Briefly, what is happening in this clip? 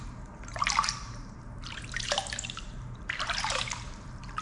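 A hand splashing and swishing the water of a small tiled indoor pool.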